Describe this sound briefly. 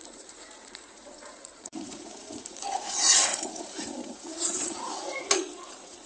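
A metal fork scraping and clinking against a metal frying pan as scrambled egg and tomato is stirred, over the steady sizzle of the egg frying.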